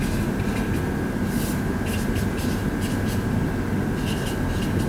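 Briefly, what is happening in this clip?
Whiteboard marker scratching across a whiteboard in a string of short, irregular strokes as figures are written out, over a faint steady hum.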